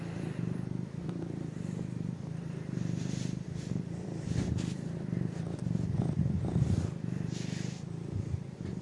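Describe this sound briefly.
Black-and-white domestic cat purring steadily in a low, even rhythm while being stroked.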